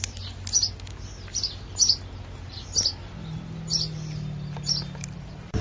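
A small bird chirping over and over, short high notes about twice a second. Near the end a sudden burst of broader noise comes in.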